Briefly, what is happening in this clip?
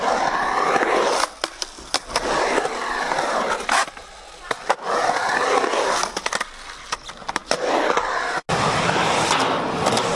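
Skateboard wheels rolling and carving around a concrete bowl, the rolling pitch sweeping up and down as the skater pumps the transitions, with sharp clacks of the board and trucks on the concrete.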